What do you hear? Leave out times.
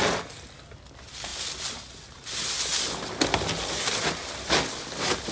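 Irregular rustling, scuffing and scraping from handling a heavy soil root ball on a plastic tarp and shifting it into a plastic pot.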